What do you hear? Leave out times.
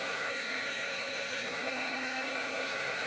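Kayo MiniGP racing minibike's engine running hard, heard close-up from a camera on the bike. Its pitch drops as the bike slows for each corner and climbs again as it accelerates out, several times over.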